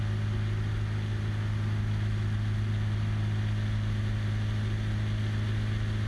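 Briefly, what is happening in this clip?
Light biplane's piston engine and propeller droning steadily in cruise, heard with the rush of the slipstream over the wing-mounted camera.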